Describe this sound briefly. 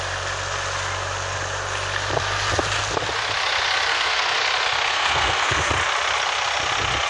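Car engine running steadily, heard from inside the car.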